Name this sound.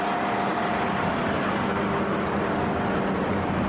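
traffic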